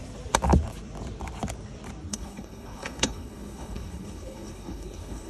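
BMW X7 door being opened from inside: the interior handle is pulled and the latch releases with a click and a dull knock about half a second in, followed by a few lighter clicks around one and a half and three seconds.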